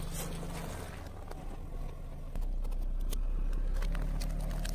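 A car engine runs at low speed close by and grows louder about halfway through. A few sharp cracks and crunches come near the end as the tyre crushes food and plastic trays.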